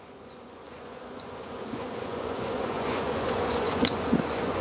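Honeybees buzzing in a steady drone that grows louder over the few seconds, bees drawn by the smell of honey.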